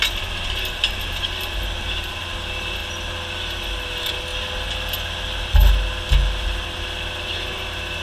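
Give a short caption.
Compact track loader running steadily while its forks lift a fence post out of the ground on a chain.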